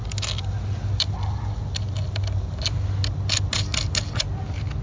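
Light clicks and taps of battery cables and their metal ring terminals being handled and fitted over the stud posts of 12-volt deep-cycle batteries. The short sharp clicks come scattered, with a quick cluster about three and a half to four and a half seconds in.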